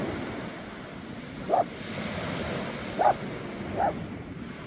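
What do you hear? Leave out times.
Small waves breaking and washing up the beach, with wind buffeting the microphone.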